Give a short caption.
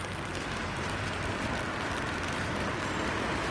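City street traffic.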